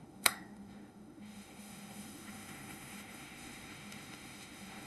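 A single sharp click about half a second in, then the Tradesman 8-inch DC grinder's 130-volt motor and wheel running quietly with a steady low hum and hiss, growing slightly louder over the next second or so.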